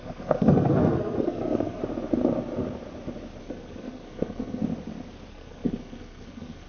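Thunder from a lightning strike: a sudden crack about half a second in, then rumbling that rolls on with several lesser peaks over the next few seconds and dies away.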